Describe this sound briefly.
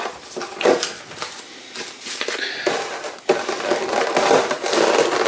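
Plastic and cardboard phone packaging being handled and crinkled: irregular crackles, rustles and small clicks.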